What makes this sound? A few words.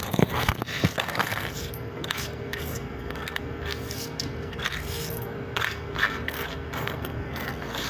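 coins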